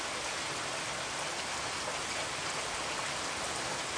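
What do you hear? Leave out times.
Steady rain: an even hiss with a faint patter of drops.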